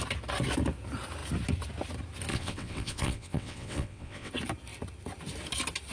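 Irregular taps, clicks and rustles of hands handling a car's interior plastic trim and seat panels, with some handling noise on the handheld microphone.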